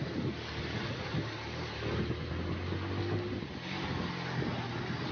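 Small motorcycle engine running steadily as it rides along a wet, partly flooded road, its pitch rising and falling a little with the throttle, over the hiss of tyres through water.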